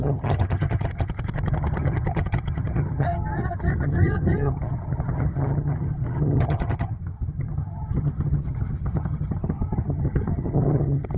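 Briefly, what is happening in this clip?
Paintball markers firing long, rapid strings of pops.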